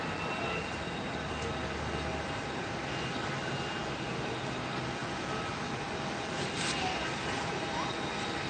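Steady airport apron background noise: a constant rush and hum with a few faint, steady whining tones running through it.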